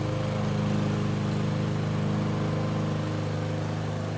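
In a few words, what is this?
lawn mower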